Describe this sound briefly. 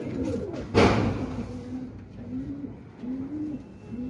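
Black teddy pigeons cooing: low, wavering coos.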